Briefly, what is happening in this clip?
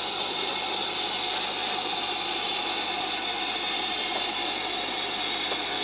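Steam hissing steadily from the BR Standard Class 4MT 4-6-0 steam locomotive 75027 as it stands at the platform.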